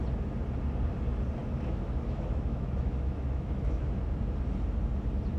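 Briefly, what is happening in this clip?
Diesel engines of hydraulic crawler excavators running steadily under work, a low constant rumble.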